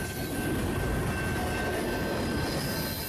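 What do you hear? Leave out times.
Double-stack intermodal freight train's well cars rolling past, a steady rumble of steel wheels on rail with wheel flanges squealing in many short high-pitched tones.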